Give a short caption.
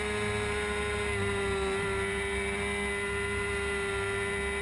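Onboard sound of a Suzuki GSX-R600 inline-four sportbike engine at racing speed, held at high revs with a strong steady note.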